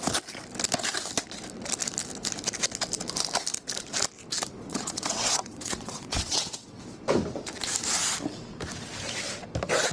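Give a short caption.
Foil trading-card pack wrappers and plastic packaging being handled and torn open by hand: continuous crinkling and tearing with many sharp crackles.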